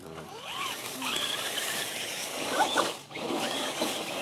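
Electric motors and gear drives of Axial RC rock crawlers whining as they are throttled, the pitch sweeping up and down in short bursts as the trucks climb and pause.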